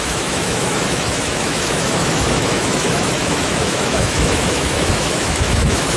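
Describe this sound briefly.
Heavy rain falling steadily, a dense hiss.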